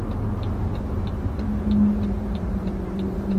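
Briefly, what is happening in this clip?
Steady road and engine rumble of a BMW 520d F10, a four-cylinder diesel, driving in town.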